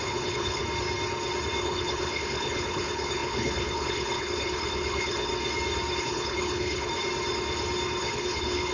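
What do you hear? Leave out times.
Brake lathe turning a truck's brake rotor while its cutting bit skims the face, a steady metallic whine at several pitches over the motor's hum. The rotor is being resurfaced because it is warped, which made the truck vibrate under braking.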